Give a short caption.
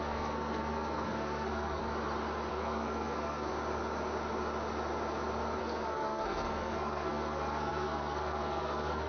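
Tigercat 1075B forwarder's diesel engine and hydraulics running steadily, heard from inside the cab.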